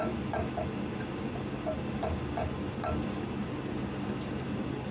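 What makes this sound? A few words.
stirring spoon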